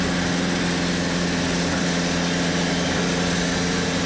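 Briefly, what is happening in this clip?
TimberKing 2520 band sawmill running steadily as it saws hardwood logs into boards: a constant engine hum with several steady low tones over a dense hiss.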